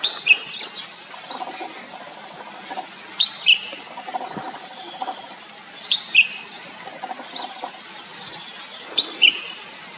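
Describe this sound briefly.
Red-whiskered bulbul singing.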